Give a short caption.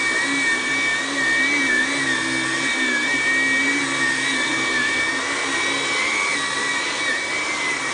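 Hart 20V brushless cordless stick vacuum running steadily while pushed over carpet: a high motor whine that wobbles slightly in pitch over a rush of airflow.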